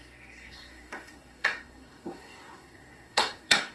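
A spoon knocking against a bowl while stirring a thick walnut, onion and pomegranate-paste stuffing: about six sharp, separate knocks, the loudest two coming close together near the end.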